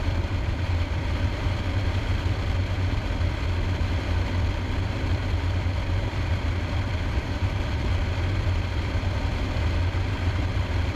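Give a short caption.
Small single-engine propeller plane's piston engine running steadily in level flight, a constant low drone with steady wind rush over the outside-mounted microphone.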